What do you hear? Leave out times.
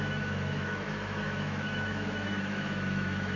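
1976 Hoover Junior U1012 upright vacuum cleaner running steadily while pushed back and forth over carpet: its motor and metal fan give a steady whine over a low hum.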